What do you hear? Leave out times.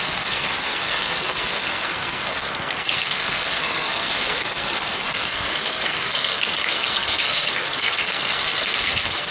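Sliced onions sizzling as they fry in hot oil in a clay pot.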